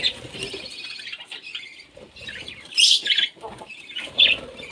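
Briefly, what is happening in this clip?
Small Australian parrots chirping in short, scattered bursts.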